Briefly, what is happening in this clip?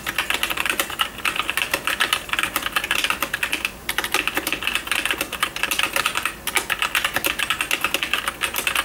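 Continuous typing on a Qisan Magicforce 68 mechanical keyboard with Outemu Brown tactile switches.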